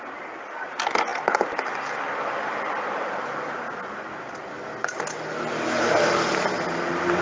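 A few light clicks and knocks from hands handling the plastic vacuum cleaner housing and tools on the bench. Then a motor vehicle engine running steadily, growing louder over the last couple of seconds.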